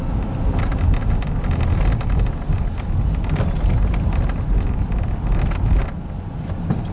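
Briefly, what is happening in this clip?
Steady low rumble of a car's engine and tyres on the road, heard from inside the moving vehicle's cabin.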